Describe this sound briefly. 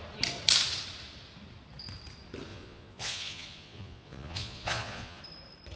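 Sports shoes landing on an indoor sports hall floor during hopping and jumping drills through agility rings.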